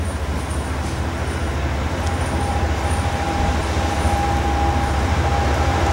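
A Freightliner Class 66 diesel-electric locomotive's two-stroke EMD V12 engine running under power as it hauls a freight train toward the listener. It is a deep, steady rumble that grows slowly louder. A steady high whine joins about two seconds in.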